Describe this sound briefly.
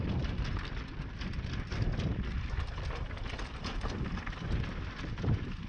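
Mountain bike descending a dirt downhill trail at speed: wind buffeting the camera's microphone, with the tyres rolling over dirt and the bike rattling and knocking over bumps.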